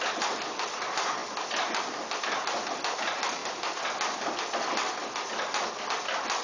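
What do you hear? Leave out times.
Working windmill's grain-grinding machinery running: a steady rumble crowded with rapid wooden knocking and clattering.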